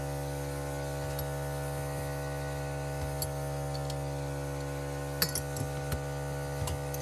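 A few light metal clinks and clicks of parts and tools being handled, loudest about five and a half seconds in, over a steady background hum.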